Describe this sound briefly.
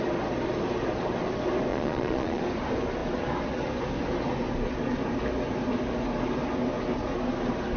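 Aquarium filter running: a steady rush of moving water over a constant pump hum.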